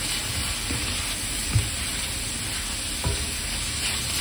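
Browned ground beef sizzling in a cast iron skillet, stirred and pushed around with a utensil that scrapes the pan now and then.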